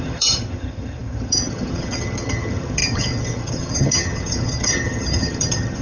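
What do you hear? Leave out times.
A metal teaspoon stirring coffee in a ceramic mug, clinking quickly and repeatedly against the inside of the mug.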